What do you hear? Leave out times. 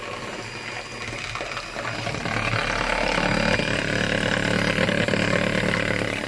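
Electric hand mixer running, its beaters whisking a thin egg-and-milk mixture in a plastic bowl.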